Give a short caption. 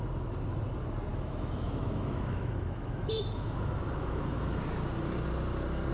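Steady noise of a motor scooter riding through city streets at low speed: a low rumble of engine, tyres and air over the microphone, with traffic around it.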